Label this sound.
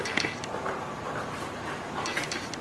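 cardboard box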